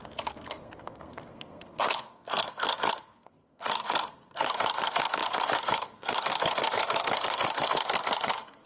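Tokyo Marui Next Gen SCAR-L electric airsoft rifle firing. A single shot and a few quick shots come first, then bursts on full auto at about a dozen shots a second, the last one running over two seconds.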